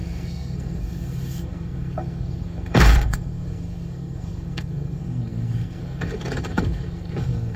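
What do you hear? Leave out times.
Steady low motor hum.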